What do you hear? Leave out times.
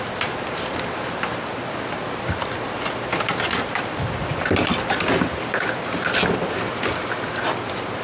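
Irregular small clicks and taps of hands handling a laptop's plastic screen bezel and LCD panel as they are worked apart from the display lid.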